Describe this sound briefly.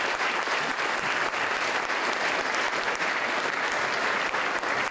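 Audience applauding.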